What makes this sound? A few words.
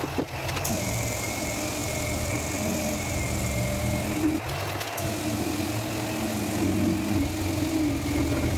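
orbital sander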